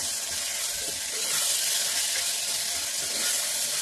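Pre-boiled mutton pieces sizzling in hot oil with fried onions in a pressure cooker while a metal spoon stirs them, with a couple of short knocks of the spoon against the pot.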